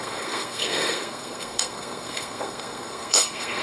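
Folding flipper knife being closed by hand: a faint metallic click about two seconds in, then a sharp metal click near the end as the blade snaps shut into the handle, with light handling rustle between.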